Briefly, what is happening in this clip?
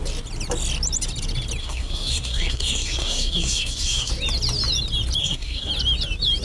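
Caged male towa-towa seed finches singing in a bird race, with fast, twittering, looping phrases repeated almost without a break.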